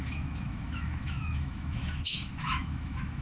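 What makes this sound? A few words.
budgerigar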